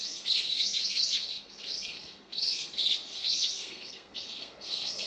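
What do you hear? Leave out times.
Small birds chirping: a dense, almost unbroken stream of short, high, quick chirps.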